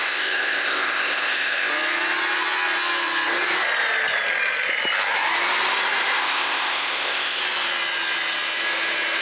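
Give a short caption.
Electric angle grinder with an abrasive cut-off disc cutting through a steel pipe, running without a break. The motor's whine sags and recovers several times as the disc bites into the metal.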